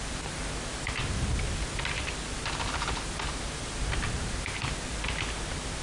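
Computer keyboard being typed on: about ten faint, light keystrokes in small irregular clusters as a short word is entered.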